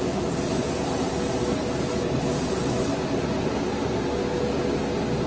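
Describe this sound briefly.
Airbrush spraying paint: a steady hiss of air and paint over a constant motor hum. The high part of the hiss eases off briefly several times.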